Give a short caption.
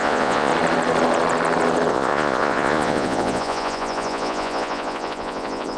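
Crop-spraying helicopter passing low overhead.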